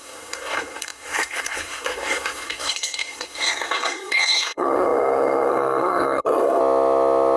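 Scattered metallic clinks and clicks from handling the ratchet strap and gear around the wheel. About four and a half seconds in, a Milwaukee cordless tire inflator starts with a steady, even-pitched drone, pumping air into the newly beaded tire.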